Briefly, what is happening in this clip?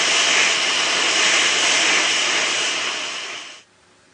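Hot air rework station blowing a steady hiss of air over the circuit board.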